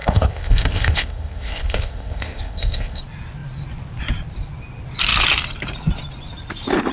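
A knife cutting a fish fillet on a cutting board: a few knocks against the board near the start and about two seconds in, then two longer scraping strokes, about five seconds in and near the end.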